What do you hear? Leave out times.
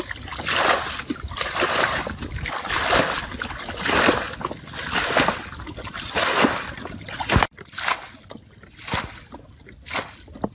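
Muddy water being bailed with a bucket.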